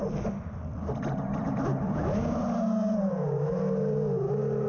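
Brushless motors of a 6S FPV freestyle quadcopter whining, heard from the onboard camera. Right at the start the pitch climbs and then drops sharply as the throttle changes. A rough, uneven stretch follows for about two seconds, then a steadier whine that sinks slowly in pitch.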